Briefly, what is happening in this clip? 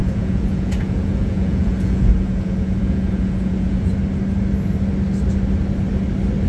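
Cabin noise of a Boeing 737-800 taxiing on one engine after the other has been shut down: a steady low rumble with a constant hum.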